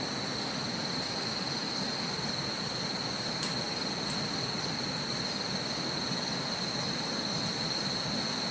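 Forest insects droning steadily at one high pitch over a soft background hiss, with two faint clicks near the middle.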